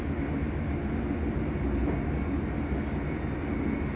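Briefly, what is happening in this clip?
Hitachi-built ScotRail Class 385 electric multiple unit running along, heard from inside the carriage: a steady rumble of wheels and running gear with a whine from the traction motors.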